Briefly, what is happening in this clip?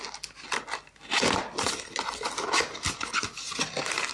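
A small cardboard retail box being handled and opened by hand.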